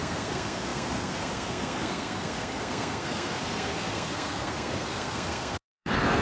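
Steady rushing noise of a swollen, fast-flowing flood river. It cuts out briefly about five and a half seconds in, then comes back as a louder rush for under a second before settling into a steadier, slightly quieter rush of floodwater.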